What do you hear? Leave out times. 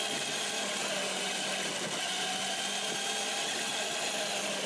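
Traxxas radio-controlled car driving along: its motor whines, the pitch rising and falling as it speeds up and slows, over a steady rush of wheel and wind noise.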